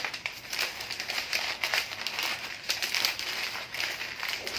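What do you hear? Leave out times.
Sheets of flower-wrapping paper crinkling and rustling as hands fold and gather them around a bouquet's stems, with many sharp little crackles all through.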